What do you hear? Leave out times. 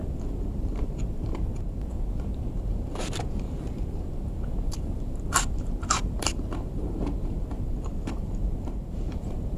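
Close-miked mouth sounds of a person chewing and biting crunchy food.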